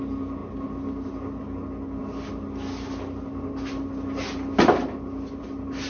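Kitchen handling sounds: a few short swishes from about two seconds in and a louder knock about four and a half seconds in, over a steady low hum.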